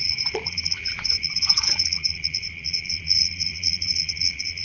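A chorus of night insects such as crickets: a steady high trill with a faster, pulsing chirp above it. A few faint scuffs come in the first two seconds.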